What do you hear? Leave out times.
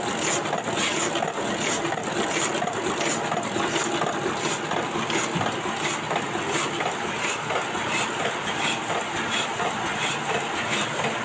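Heidelberg GTO two-colour sheetfed offset printing press running at production speed: a steady, fast, even mechanical clatter as the cylinders turn and sheets feed through, one clack after another.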